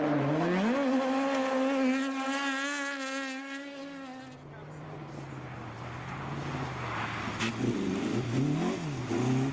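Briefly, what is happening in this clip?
Rally car engines on a snow stage.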